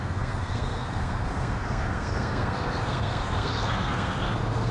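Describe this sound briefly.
Outdoor ambience.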